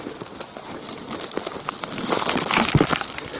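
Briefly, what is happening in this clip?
Dry pine needles and gravelly soil rustling and crackling under a hand as a mushroom is dug out and picked, in irregular bursts broken by two brief silences.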